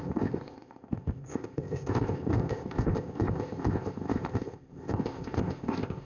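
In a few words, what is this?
hand plane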